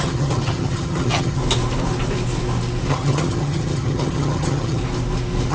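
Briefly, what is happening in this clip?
A steady low mechanical hum, with a few faint, short clicks and knocks scattered through it.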